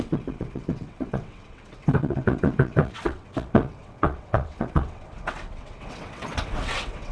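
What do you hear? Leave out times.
Rapid banging on a front door.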